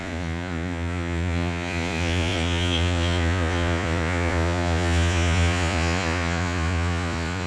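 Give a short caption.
Road traffic.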